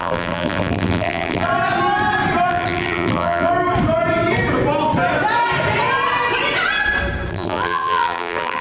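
Basketball being dribbled and bouncing on a gym floor, with many overlapping voices of spectators and players shouting, echoing in a large hall.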